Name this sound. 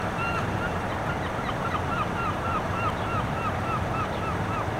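bird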